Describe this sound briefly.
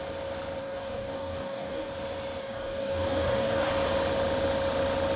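Steady hum of a hobby spray booth's exhaust fan.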